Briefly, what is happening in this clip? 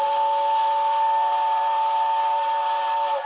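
Steam whistle of the 8620-class steam locomotive No. 8630 blowing one long blast: a chord of several notes over a hiss of steam.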